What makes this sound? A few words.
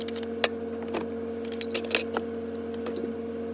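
popcorn kernels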